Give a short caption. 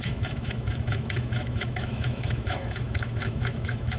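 Small precision screwdriver turning screws into a metal hard-drive caddy: a rapid run of small clicks and ticks.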